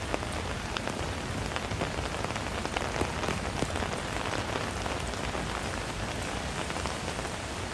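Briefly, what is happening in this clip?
Steady rain falling on the street and nearby surfaces.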